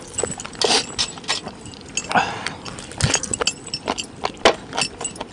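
A person eating mutton with his hands, close to the microphone: many sharp wet mouth smacks and clicks, with metal bracelets and rings jangling as he eats.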